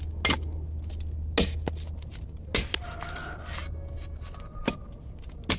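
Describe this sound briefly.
An axe chopping into the bark of a jatobá tree trunk.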